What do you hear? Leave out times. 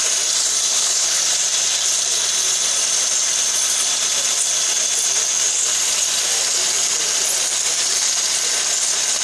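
Fiat Tempra's carburetted petrol engine idling steadily, heard up close in the engine bay, with a steady high hiss over the running.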